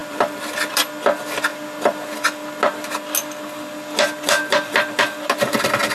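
Chef's knife dicing a tomato on a plastic cutting board. The blade knocks sharply on the board, first in a few spaced strokes, then in a quicker run of chops from about four seconds in.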